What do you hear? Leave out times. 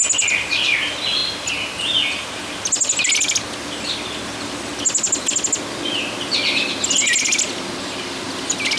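American robin nestlings begging at the nest.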